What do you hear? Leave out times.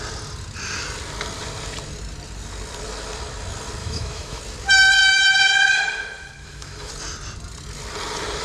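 Dirt jump bike rolling over a pump track, a steady rumble of tyre noise.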